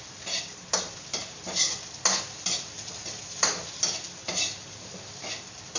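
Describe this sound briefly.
Metal spatula scraping and knocking against a metal wok as chicken is stir-fried, in quick irregular strokes, over a steady sizzle of the frying meat.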